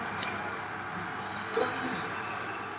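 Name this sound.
background noise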